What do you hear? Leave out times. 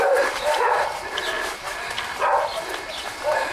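A dog barking: about ten short barks and yelps at uneven intervals.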